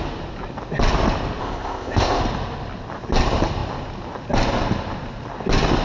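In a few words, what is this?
medicine ball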